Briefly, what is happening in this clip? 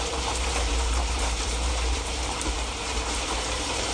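Light rain falling steadily, with fine pattering drops over a low rumble.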